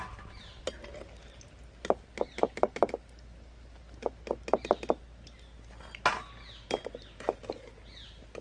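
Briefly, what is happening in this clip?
Steel spoon knocking and clinking against a steel kadhai and a steel bowl as fried arbi-leaf roll slices are lifted out of the oil and dropped into the bowl: scattered sharp clinks.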